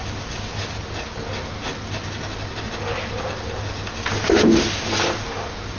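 Light scratching of a pencil drawing on paper over a steady low hum, with a short, much louder sound about two-thirds of the way through.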